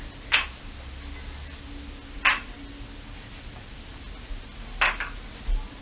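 Wooden kendama clacking three times as the ball is caught on the cups and spike, about two seconds apart, over a faint low hum.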